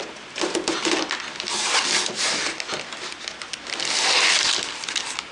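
Hands handling a cardboard box and its foam packing inserts: scattered light scrapes and taps, with a soft rustle about three and a half seconds in. Near the end a clear plastic bag holding a cable starts crinkling loudly as it is lifted out.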